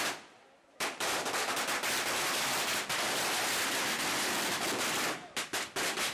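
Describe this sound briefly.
Strings of firecrackers going off in a dense, rapid crackle of bangs. The bangs keep up almost without break.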